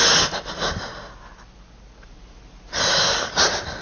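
A person sobbing in heavy, gasping breaths: two loud gasps about three seconds apart, each followed by a few shorter catches of breath, the sound of someone breaking down in tears.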